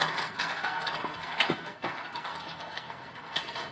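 An empty hand pallet jack being pulled over brick paving, its wheels and forks rattling and clattering continuously. Two sharper knocks stand out, one about one and a half seconds in and one near the end.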